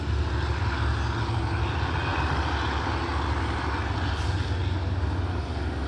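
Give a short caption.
Express passenger train of Daewoo coaches pulling out of a station: a rolling rumble of wheels on rail that slowly fades as the train draws away.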